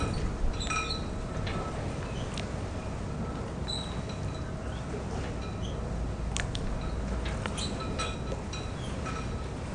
riva degli schiavoni, venezia s. marco
Venezia, Italy, 26 October 2009, 02:10